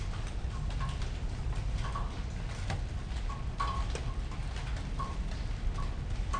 Berlin Bürknerstr., backyard window - distant thunder, light rain
distant thunder and light rain on a warm late summer night
(SD702, MKH802)